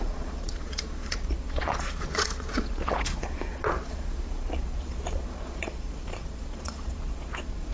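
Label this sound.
chewing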